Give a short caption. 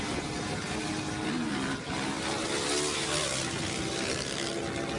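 Several motorcycles running together at speed, their engine pitch rising and falling as the riders work the throttles, with wind rushing over the microphone.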